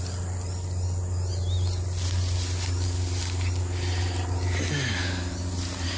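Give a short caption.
A steady low hum runs throughout, with faint rustling and a few light ticks from grass being brushed close to the microphone.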